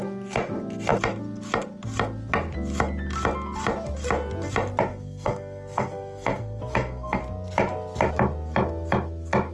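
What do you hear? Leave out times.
Chef's knife chopping peeled garlic cloves on a wooden cutting board.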